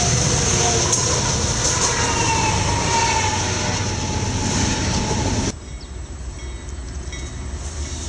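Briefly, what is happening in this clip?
An approaching train's diesel locomotive blows its multi-chime air horn in two long blasts over the low engine rumble. After a sudden cut, CSX diesel locomotives pass close by with a steady low rumble and faint wheel clicks over the rails.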